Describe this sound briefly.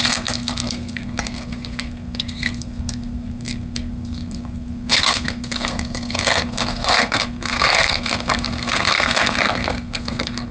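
Light rustles and clicks of trading cards being handled.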